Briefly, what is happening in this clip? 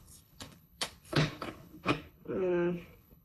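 Tarot cards being handled on a table.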